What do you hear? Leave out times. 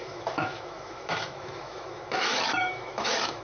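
Kitchen knife scraping chopped green onion off a plastic cutting board into a glass bowl. A few short taps and scrapes come first.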